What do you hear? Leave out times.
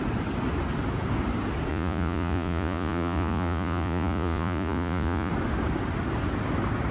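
Maggia river rushing through a narrow rock gorge, whitewater pouring over a chute between boulders.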